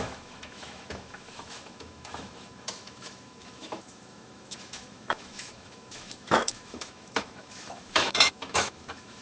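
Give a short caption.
Plastic bins and food containers being handled and set down on glass refrigerator shelves: irregular knocks and clatter, with a few louder bumps.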